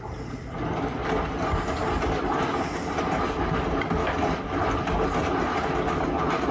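Hotpoint integrated washing machine drum starting to turn on the first rinse of a 90° whites cycle, building up over the first second. Wet laundry tumbles in the drum with irregular thuds, the loudest about four seconds in.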